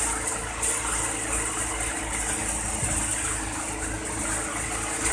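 Annapurna tokri-model thresher running steadily while dried chickpea plants are fed into it: an even mechanical drone with a strong high hiss.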